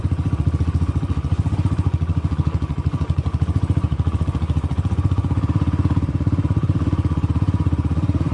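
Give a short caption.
Motorcycle engine running steadily at low speed with an even beat of firing pulses, held at a constant pace without revving while the bike is ridden over a rocky dirt track.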